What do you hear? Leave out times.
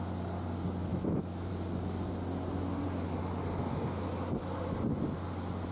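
Wind buffeting the microphone in gusts, over a steady low hum, with a few brief thumps.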